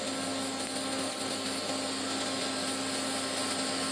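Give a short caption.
TIG welding arc brazing a steel lathe chuck jaw with silicon bronze filler wire.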